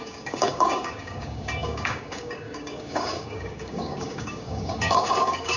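Stainless steel dog bowls clinking and knocking as several dogs eat from them on a tiled floor: irregular metallic knocks, each with a short ring.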